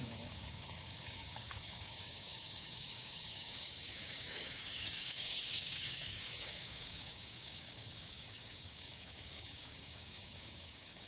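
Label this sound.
insects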